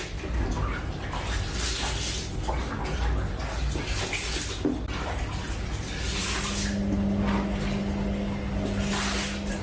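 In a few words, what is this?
water splashing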